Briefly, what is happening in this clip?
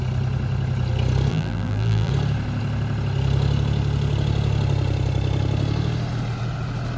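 Tractor diesel engine running steadily.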